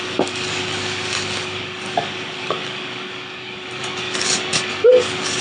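Packaging being handled: light clicks and a short plastic rustle, then a sharp knock near the end as something is dropped.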